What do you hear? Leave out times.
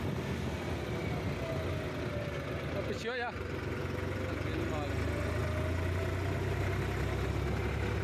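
New Holland 3630 tractor's three-cylinder diesel engine running under way, heard from the driver's seat. It runs steadily, with the throttle easing off briefly a couple of times.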